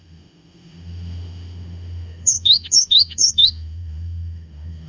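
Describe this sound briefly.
Cinereous tit singing.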